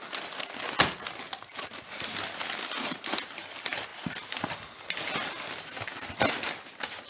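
Cardboard parcel being handled and torn open: rustling and crinkling of cardboard and packing tape, with scattered sharp cracks, the loudest about half a second in.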